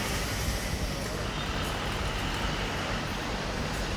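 Steady city street noise: a constant wash of road traffic and general bustle, with no single sound standing out.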